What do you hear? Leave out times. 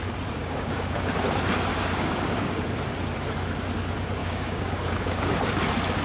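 Passenger speedboat's engines running with a steady low drone as the boat comes in alongside the pier, over water and wind noise on the microphone.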